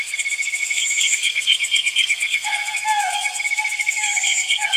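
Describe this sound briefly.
Chorus of crickets.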